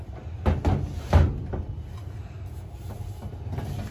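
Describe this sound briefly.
Lasko Ultra Force box fan (model 3700) running with a steady low hum.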